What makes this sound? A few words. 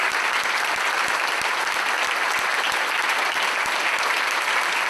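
audience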